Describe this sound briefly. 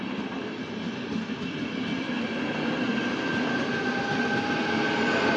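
České dráhy double-deck passenger train running past over a level crossing.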